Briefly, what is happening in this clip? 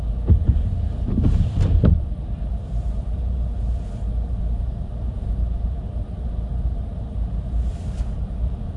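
Road and tyre rumble of a Chevrolet Bolt electric car driving on wet city streets in light rain, with no engine note.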